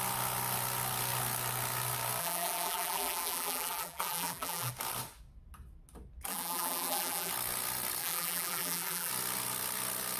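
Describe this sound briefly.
SfunPro 16V cordless impact driver hammering a large screw into a hardwood log. It runs in three long stretches, with two brief pauses.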